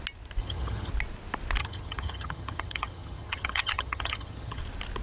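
Hiking boots crunching and clinking on loose shale scree, an irregular run of sharp rock-on-rock clicks with a denser flurry of them about three and a half seconds in, over a low wind rumble on the microphone.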